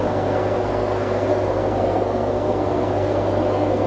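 A 2021 Ram TRX's supercharged 6.2-litre Hellcat V8 idling steadily, heard up close with the hood open.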